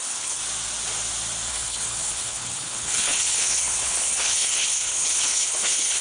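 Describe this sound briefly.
Live-steam model Ivatt 2-6-2 tank locomotive with its cylinder drain cocks open, blowing steam forwards strongly.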